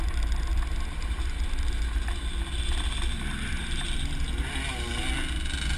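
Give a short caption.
Off-road 4x4 driving along a dirt trail, heard from a camera mounted on the outside of the vehicle: the engine runs with revs rising and falling under a heavy, steady wind rumble on the microphone.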